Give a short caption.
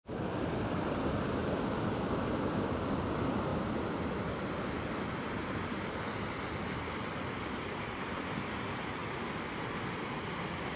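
Steady rush of falling water from a waterfall, a continuous even roar without pauses.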